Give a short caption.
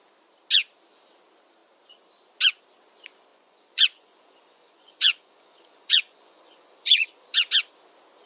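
House sparrow chirping.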